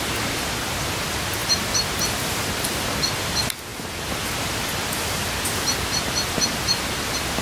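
Steady outdoor background hiss with a small bird singing short runs of high two-note chirps, four or five at a time, repeated every few seconds. About halfway through comes a single sharp click, the loudest sound, after which the hiss briefly dips.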